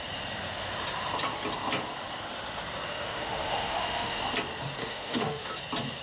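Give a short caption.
Steady hiss of a thin jet spraying from an open brass bleed valve on a boiler's hand-pump feed line while air is bled from the line.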